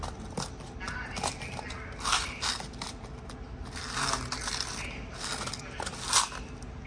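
Small clear plastic storage boxes of nail rhinestones and charms being handled and opened and closed, giving irregular plastic clicks and scrapes, with one sharper click about six seconds in.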